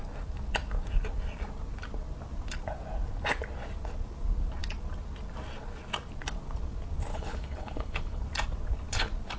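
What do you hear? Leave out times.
Close-miked chewing and biting of a mouthful of rice and eggplant: wet mouth sounds with many short clicks all through. Wooden chopsticks tap now and then against a ceramic bowl.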